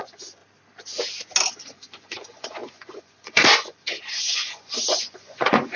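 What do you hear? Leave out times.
Handling noise from the plastic case of an Acer 6012 keyboard being moved about on a cutting mat: gloved fingers rubbing and tapping the case.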